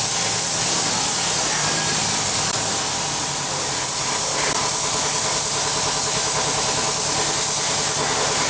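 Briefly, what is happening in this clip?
Compressed-air spray gun with a siphon-feed cup hissing steadily as it sprays paint onto steel chassis parts.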